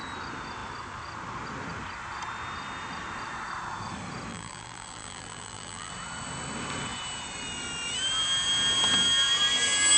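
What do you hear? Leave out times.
Electric RC warbird (3S brushless motor and propeller) on a low pass.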